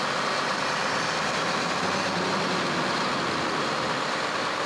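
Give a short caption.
Scania R500 V8 truck engine running steadily while its hooklift hydraulics pull a loaded container up onto the truck.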